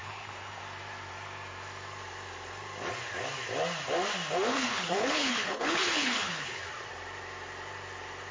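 A 2011 Yamaha YZF-R6's inline-four engine idling steadily. About two and a half seconds in it is revved in about five quick blips, each rising and falling in pitch. It then settles back to idle.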